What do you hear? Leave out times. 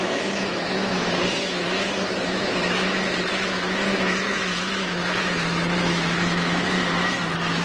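Super stock pulling tractor's engine running flat out under full load while dragging a weight-transfer sled, a loud steady drone holding nearly the same pitch, with a faint high whine above it.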